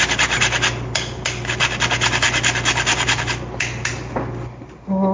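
Nutmeg being rubbed across a handheld rasp grater: a run of rapid scraping strokes that thins out and stops about a second before the end, with a few sharp clicks along the way.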